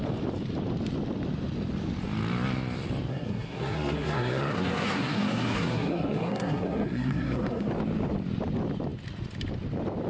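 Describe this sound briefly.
Motocross dirt bike engines revving hard, the pitch climbing and dropping again and again as the bikes accelerate and ease off.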